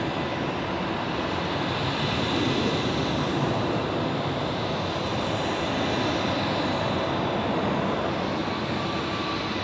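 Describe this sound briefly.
Jet airliner engines: a Boeing 767-400ER's engines run steadily with a faint whine as it rolls along the runway.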